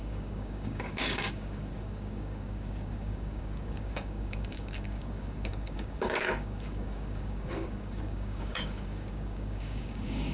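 Small metal clinks at a jeweler's bench, as hand tools and metal parts are picked up and set down: three clear clinks about a second in, in the middle (the loudest), and near the end, with a few faint ticks between them.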